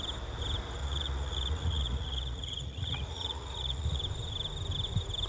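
A cricket chirping steadily: a high-pitched chirp repeated evenly, about three times a second.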